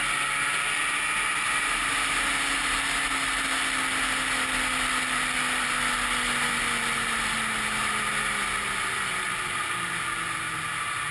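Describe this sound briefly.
1995 Ski-Doo Grand Touring's two-stroke engine running on the trail, heard from the sled itself.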